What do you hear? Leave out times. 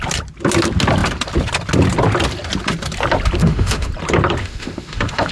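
Wind on the microphone and water slapping against a small wooden fishing boat, with irregular knocks and rustles as a hook line is hauled hand over hand into the hull.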